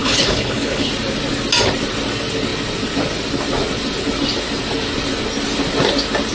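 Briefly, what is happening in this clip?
Metal spatula scraping and clinking against an iron kadai as leafy greens are stirred and fried, over a steady sizzle. The knocks come irregularly.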